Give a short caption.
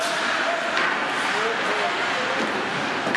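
Many spectators' voices talking and calling out at once in an ice hockey arena, with a few sharp knocks of sticks and puck on the ice and boards.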